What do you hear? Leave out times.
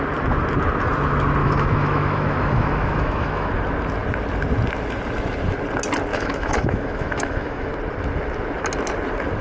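Egret X electric scooter riding on gravel: a steady rolling rumble from the tyres, with scattered sharp clicks and knocks.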